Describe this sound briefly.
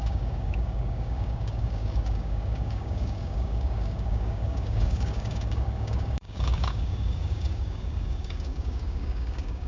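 Steady low rumble of road and engine noise inside a camper van's cab while driving.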